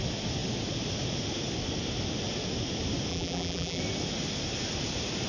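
Ocean surf breaking and washing up a sandy beach, a steady rush of waves with no single break standing out.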